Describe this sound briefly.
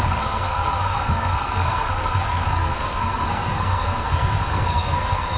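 Flight-deck noise of an Airbus A350 taxiing, its Rolls-Royce Trent XWB engines at idle: a steady low rumble that wavers in strength, with a faint steady whine and hiss above it.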